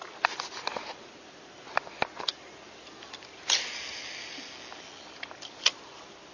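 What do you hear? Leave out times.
Fishing reel spool whirring as line pays out during a cast.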